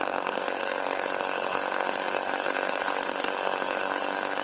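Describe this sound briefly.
Remington Super 754 two-stroke chainsaw running steadily on choke.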